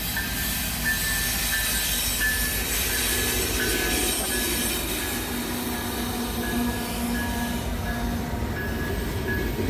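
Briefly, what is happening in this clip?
Freight train led by an EMD SD70ACE and a GE ES44AC diesel-electric locomotive approaching and passing, its rumble building steadily.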